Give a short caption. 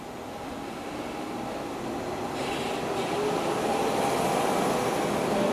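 JNR-type electric multiple unit rolling past along the platform as it pulls into the station. Its running noise grows steadily louder.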